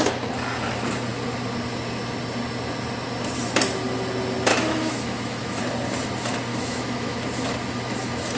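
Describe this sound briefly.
Epson L3110 inkjet printer printing a nozzle check pattern: its motors run with clicks and short whines as the page is drawn in, printed and fed out, over a steady low hum.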